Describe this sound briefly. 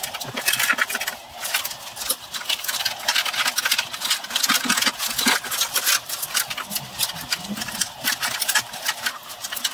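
Hand work in a car's engine bay: irregular clicks, knocks and rustles as the wiring loom and parts are handled against the bare steel body, in several busy spells over a faint steady hum.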